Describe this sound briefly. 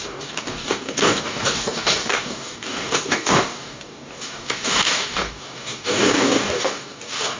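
Cardboard box being unpacked by hand.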